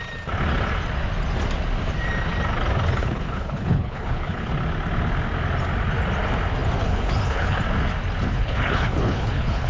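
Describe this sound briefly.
Off-road jeep driving along a rough dirt track, heard from on board: a steady low engine drone with frequent knocks and rattles over the bumps.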